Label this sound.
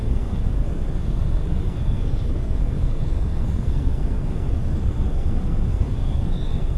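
bird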